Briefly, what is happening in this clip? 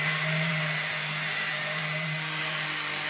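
An angle grinder with a cutting disc spins up and cuts steadily into the sheet steel of a car body's rear wheel arch, throwing sparks. Its pitch and load shift as the disc bites.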